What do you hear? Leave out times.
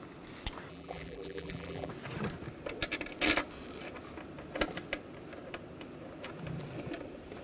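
Scattered light metal clicks and handling noise from intake manifold bolts being threaded in by hand.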